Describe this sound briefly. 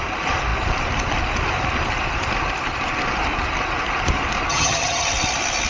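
A vehicle engine running steadily, with a low, uneven wind rumble on the cyclist's action-camera microphone.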